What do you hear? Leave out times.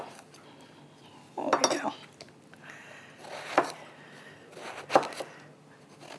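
Chef's knife chopping eggplant into cubes on a plastic cutting sheet over a wooden counter.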